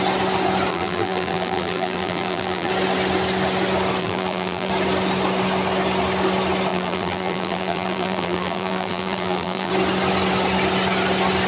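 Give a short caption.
Mitsubishi Mirage G4's 1.2-litre three-cylinder MIVEC engine idling steadily under the open hood, with an even hum that does not change.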